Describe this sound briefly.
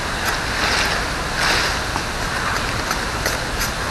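Coconut palm leaflets rustling and scraping in irregular bursts as they are split and stripped by hand, over a steady low rumble.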